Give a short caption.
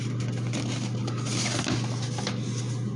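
Paper instruction booklet being handled and unfolded.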